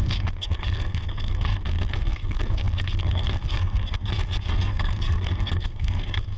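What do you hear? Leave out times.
Mountain bike riding down a dirt and rock trail: a steady, heavy low rumble of wind buffeting the action camera's microphone, mixed with tyre noise over the dirt and scattered small rattles and knocks from the bike.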